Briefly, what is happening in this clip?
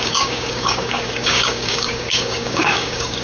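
Close-miked chewing of fried food, with scattered soft crunches and mouth clicks.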